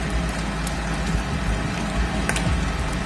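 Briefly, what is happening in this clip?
Spiral dough mixer running, its motor humming under the steady wet slapping and churning of a soft, high-hydration pizza dough as water is worked in a little at a time.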